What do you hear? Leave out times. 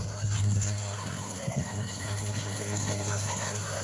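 Tracked rice combine harvester running as it cuts paddy.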